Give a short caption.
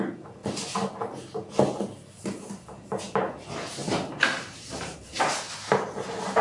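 A sheet of paper rustling and crackling in irregular bursts as it is folded, creased and slid across a table by hand.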